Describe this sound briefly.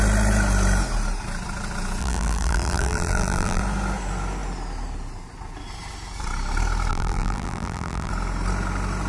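Diesel engine of a JCB 3DX backhoe loader running, revving up in several surges and dropping back to a lower note between them as the loader lifts, drives and tips its front bucket of soil.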